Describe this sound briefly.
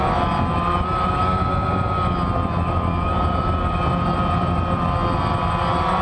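DJI Phantom quadcopter's electric motors and propellers whining steadily in flight, heard from the drone's own on-board camera. The whine's pitch wavers slightly as the motors change speed, over a steady low rumble.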